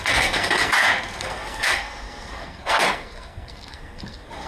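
Airsoft gunfire: a rapid clattering burst for about the first second, then single sharp cracks near two and three seconds in.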